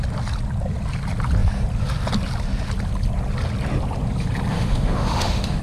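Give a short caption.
Steady wind rumble on the microphone, with scattered light clicks and knocks.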